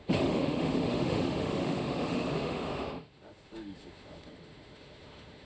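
Hot air balloon's propane burner firing: one loud blast of about three seconds that starts suddenly and cuts off.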